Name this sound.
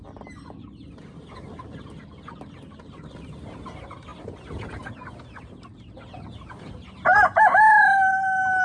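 rooster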